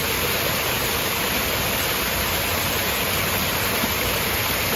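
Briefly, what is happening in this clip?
Small waterfall spilling and splashing over rocks, a steady rushing of falling water.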